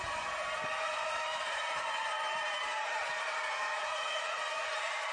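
A city bus in motion, heard from inside the cabin: a steady running noise with several level whining tones over road noise.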